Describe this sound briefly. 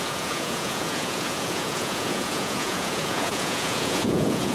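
Heavy downpour pouring and splashing onto a flooded paved street, a dense steady hiss of rain.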